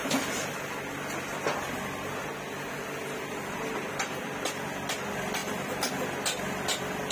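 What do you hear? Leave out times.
Diesel engines of a JCB 3DX backhoe loader and an Eicher tractor running steadily.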